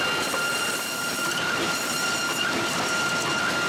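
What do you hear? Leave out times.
Ledinek Stratoplan 4VA calibration planer running, its cutterheads machining a timber workpiece as it feeds through. A steady high whine sits over dense, even cutting noise.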